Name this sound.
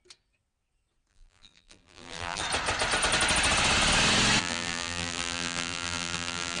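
lawn tractor engine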